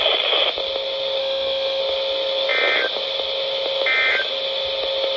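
Weather radio receiver's speaker playing a hissy gap in the NOAA Weather Radio broadcast between the end of the weekly test and the return to regular programming. A steady tone sets in under a second in, broken three times by short higher-pitched chimes about a second and a half apart.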